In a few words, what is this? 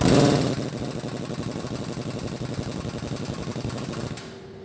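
impact wrench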